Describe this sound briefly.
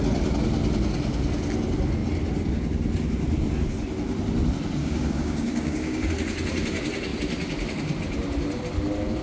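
Go-kart engines running at idle, a steady low rumble.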